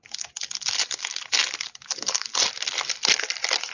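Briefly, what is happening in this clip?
Foil wrapper of a Donruss football trading-card pack being torn open and crinkled by hand.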